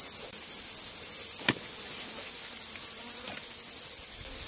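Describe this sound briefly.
Steady high chirring of insects throughout.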